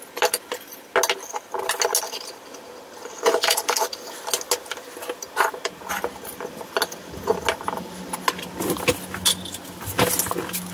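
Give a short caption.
Spring clamps being taken off glued wooden parts and set down on a table.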